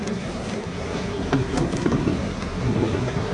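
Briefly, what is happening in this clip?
Rear-loading garbage truck running with a steady low hum, with voices talking around it.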